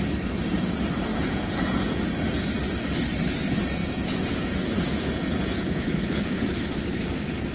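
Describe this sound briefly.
Freight cars of a Norfolk Southern manifest train, tank cars and covered hoppers, rolling past at steady speed, their steel wheels rumbling continuously on the rails.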